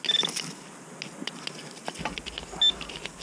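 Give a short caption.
Simplex metal detector sounding a high-pitched target tone in short broken beeps as the coil sweeps over a signal.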